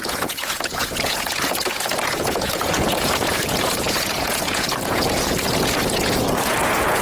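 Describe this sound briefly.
Kayak paddle strokes splashing water, with wind buffeting the microphone.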